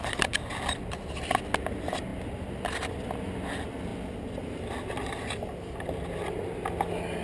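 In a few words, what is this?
traffic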